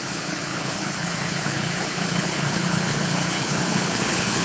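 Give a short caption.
Steady outdoor background noise.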